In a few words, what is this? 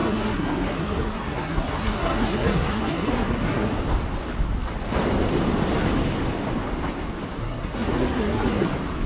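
waves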